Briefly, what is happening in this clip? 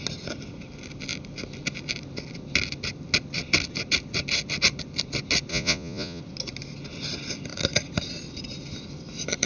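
A small pick and plastic tool scraping old screen adhesive off a phone's front frame.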